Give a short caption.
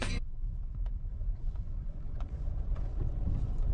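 Low, steady rumble of a car's engine and tyres heard from inside the cabin, with a few faint light ticks, as the car creeps forward and comes to a stop.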